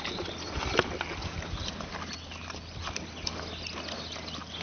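Pigs moving about close by: faint, scattered knocks and rustles over a low steady background.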